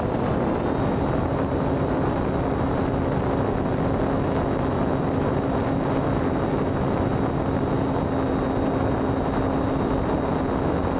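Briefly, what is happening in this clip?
Electric motor and propeller of an E-flite Timber RC plane, heard from an onboard camera in flight: a steady propeller drone with a faint high motor whine, over heavy wind rush on the microphone.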